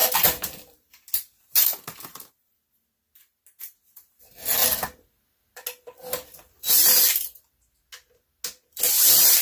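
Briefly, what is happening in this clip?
Cordless drill/driver backing screws out of a steel computer case in a series of short runs, with clanks and rattles from the sheet-metal drive cage being handled in between.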